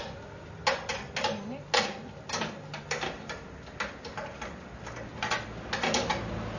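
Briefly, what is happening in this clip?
A series of irregular sharp clicks and knocks over a steady low hum.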